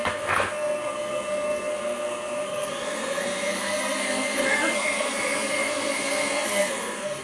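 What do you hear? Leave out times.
Electric stand mixer whipping aquafaba on medium speed: a steady motor whine, with a few sharp clicks and a brief rattle from a spoon as powdered sugar is added.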